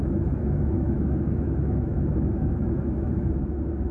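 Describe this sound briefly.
Steady cabin noise of a Boeing 737-900 in flight, heard at a window seat: the rush of air and the low drone of its CFM56-7B engines.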